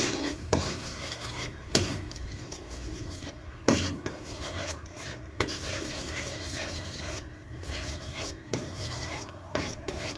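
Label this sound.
ladle stirring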